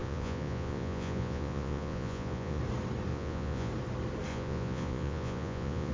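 Pen scratching across paper in short, irregular strokes as a comic page is inked, over a steady low background hum.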